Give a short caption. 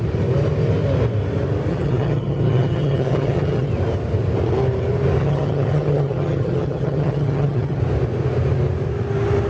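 Legends race cars' motorcycle engines running on the track, several engines at once, their pitches rising and falling as they are revved and eased off, over a steady low rumble.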